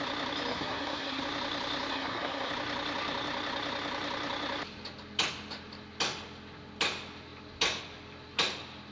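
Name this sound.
engine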